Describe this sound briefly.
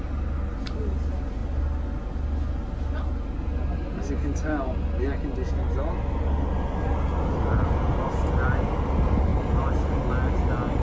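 Double-decker bus engine running as the bus drives along, heard from inside the upper deck: a loud, steady low drone with a regular throb, under faint background voices.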